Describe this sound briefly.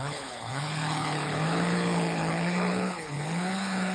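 Chainsaw cutting into the old frond bases at the crown of a Canary Island date palm.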